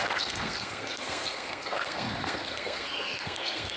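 Small river running, with a short splashing rush right at the start and a few light clicks, one sharper click near the end.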